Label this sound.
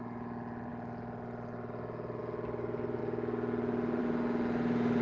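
tram train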